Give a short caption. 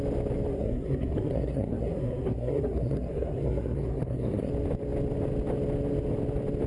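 1984 BMW R100RS's air-cooled flat-twin engine running steadily at highway cruising speed, with a steady rush of wind and road noise.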